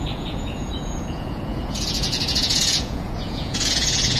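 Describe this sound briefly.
A small songbird singing.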